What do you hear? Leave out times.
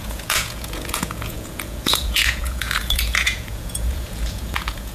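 A carrot is rasped on a stainless steel box grater in rhythmic strokes.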